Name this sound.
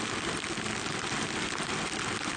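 rain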